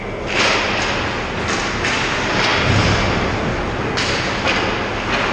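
Ice hockey skate blades scraping on the ice and sticks knocking the puck: a run of sharp scrapes and clacks over steady rink noise.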